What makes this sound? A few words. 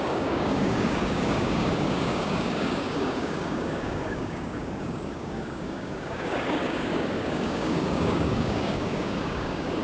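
ocean waves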